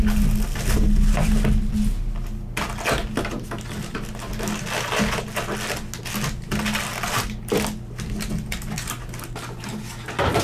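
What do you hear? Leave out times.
Hands unwrapping a box of trading card packs: cellophane crinkling and tearing, with many small clicks and taps as the foil packs are handled and stacked.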